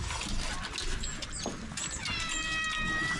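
A cat meowing once, a drawn-out high call of about a second and a half starting a little past one and a half seconds in, over scattered light clicks and taps of people eating by hand off banana leaves.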